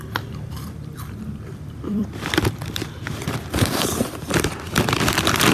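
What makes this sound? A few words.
chewing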